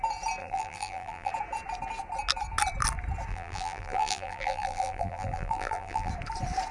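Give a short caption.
Merinolandschaf sheep flock on pasture, with sheep calls over a steady wavering mid-pitched tone throughout.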